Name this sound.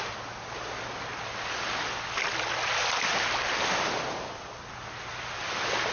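sea waves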